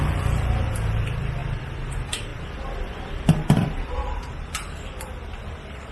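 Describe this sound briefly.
A low steady hum that fades away.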